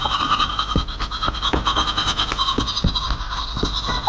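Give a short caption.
A few sharp taps.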